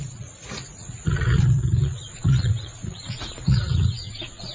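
Lions growling: a series of about four short, low, rumbling growls with pauses between them.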